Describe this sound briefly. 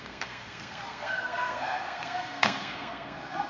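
Ice hockey game heard from the stands of an indoor rink: spectators talking and shouting throughout.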